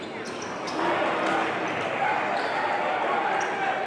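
Gym crowd of voices and shouts, getting louder about a second in as a free throw reaches the rim, with short high sneaker squeaks and a basketball bouncing on the hardwood court.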